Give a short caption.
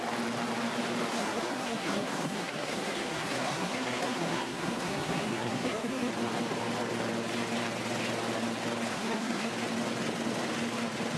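Sikorsky S-76 twin-turbine helicopter hovering in to land, its rotor and engines running loud and steady with a strong low hum.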